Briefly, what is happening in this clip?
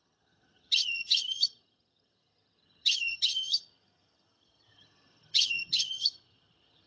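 A looped bird-like chirp.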